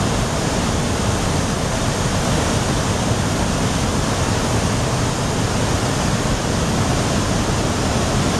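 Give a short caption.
Athabasca Falls, a large waterfall, giving off a steady, loud rush of falling water.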